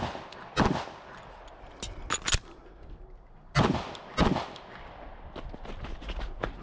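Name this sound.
pistol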